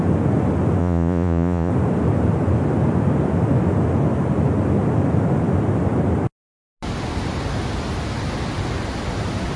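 Steady roar of rushing water from the Rhine Falls. It cuts out for about half a second about six seconds in, then goes on a little quieter.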